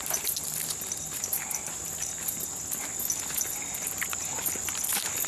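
Footsteps on a gravel trail, an uneven run of short crunches while walking, over a steady high-pitched trill of insects.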